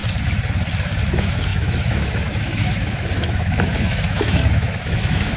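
A fishing boat's engine running steadily at idle, a low, rapidly pulsing rumble, with wind on the microphone.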